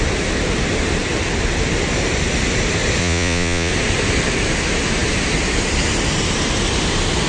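Waterfall rushing steadily: an even, unbroken water noise.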